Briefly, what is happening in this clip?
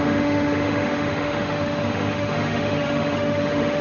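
Silage baling machine running, a steady mechanical hum with an even tone held throughout.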